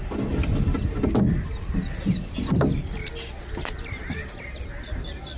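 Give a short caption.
Crows cawing a few times.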